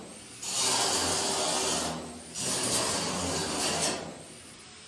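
Handheld angle grinder grinding paint off the steel of a smoker door down to bare metal, ready for welding. The disc bites in two passes of about a second and a half each, easing off between them and again near the end.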